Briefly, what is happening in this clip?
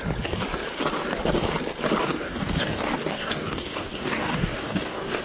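Mountain bike on the move over a rough trail: tyre noise with scattered clicks and knocks from the bike, and gusts of wind buffeting the microphone.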